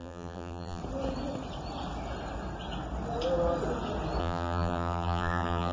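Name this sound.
train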